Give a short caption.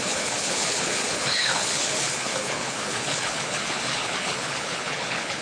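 Steam locomotives 3237 and 5917, a C32 class and a 59 class, pulling a train away, with a steady hiss of steam and rail noise.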